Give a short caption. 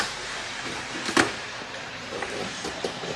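Scattered clicks and knocks of hands handling power cables and connectors inside an open desktop PC case.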